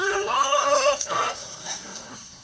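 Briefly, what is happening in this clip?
A flock of chickens clucking and calling on and off.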